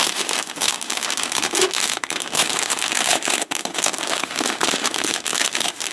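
Clear plastic bag crinkling as fingers pick it open and pull it off a plastic model kit runner, a dense, irregular run of crackles.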